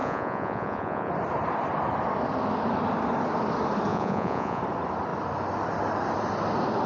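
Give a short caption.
Steady road traffic noise from cars driving past close by, a mix of tyre and engine sound that swells and eases gently as vehicles come and go.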